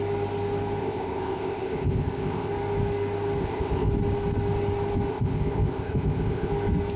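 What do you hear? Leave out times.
Steady machine hum with several held tones.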